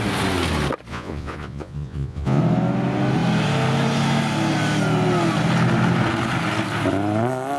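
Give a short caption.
Fiat Seicento rally car's small engine revving hard and dropping off again and again as it is driven through tight corners, with some tyre squeal.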